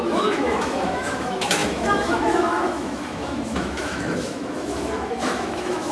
Hall de la Vie scolaire, collège de Saint-Estève, Pyrénées-Orientales, France - Hall de la Vie scolaire
Dans le hall de la Vie scolaire.
Passage d'élèves après la sonnerie de l'intercours.
Preneur de son : Abraham
17 February 2011